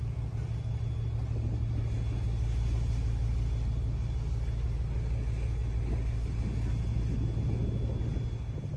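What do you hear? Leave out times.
A small boat's engine running with a steady low drone, mixed with wind buffeting the microphone and choppy waves splashing.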